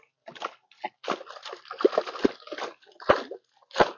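Water splashing and sloshing as a collapsible net shrimp trap is hauled out of a pond over the side of a small boat, with a few sharp knocks about two, three and four seconds in.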